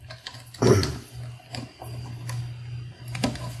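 Bolts holding a Tecumseh engine's ignition armature being snugged by hand with a hand driver: light metallic clicks and ticks, with one louder clunk about a second in.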